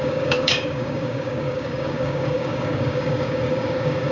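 Steady machine-like hum with one constant mid-pitched tone over a low rumble, and two quick clicks about half a second in.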